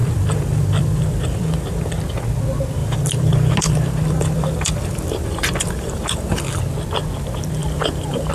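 Close-miked chewing of a mouthful of rice and fish, with sharp wet clicks and smacks that come thick from about three seconds in, the loudest about three and a half seconds in, over a steady low hum.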